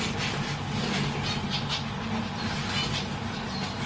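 Zebra finches in a cage: one short call about three seconds in, and several brief scratchy noises, over a steady low hum.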